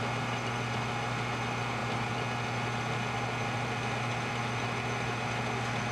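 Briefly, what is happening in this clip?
Hardinge HLV-H toolroom lathe running under power.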